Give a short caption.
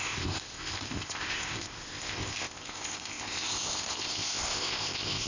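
Wood fire crackling as split logs burn in a metal fire pit, over a steady rushing outdoor noise. The sound breaks off sharply a few times.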